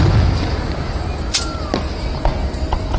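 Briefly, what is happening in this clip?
Aerial firework shells bursting in the sky.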